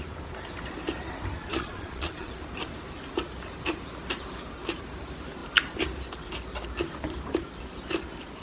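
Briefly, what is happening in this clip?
A person chewing food close to the microphone.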